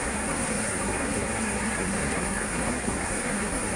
Mestni park, Maribor, Slovenia - corners for one minute
one minute for this corner: Mestni park, water pump
25 August 2012, 21:14